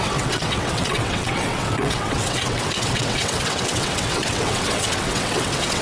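Scattered light clicks and taps of metal parts and a bolt being handled by hand at the alternator mounting, irregular and a few a second, with a sharper tap about two seconds in.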